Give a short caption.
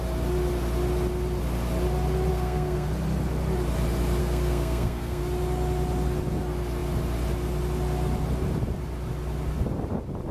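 Wheeled excavator's diesel engine running at a steady speed with a constant hum, briefly dipping in level a couple of times.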